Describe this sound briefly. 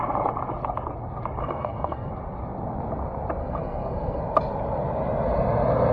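Steady rolling noise from a camera riding along a street, with frequent small clicks and rattles.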